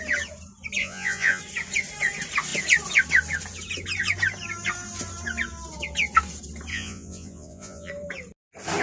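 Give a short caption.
A flock of young white broiler chickens calling, with many short, high, falling peeps overlapping and a few lower clucks.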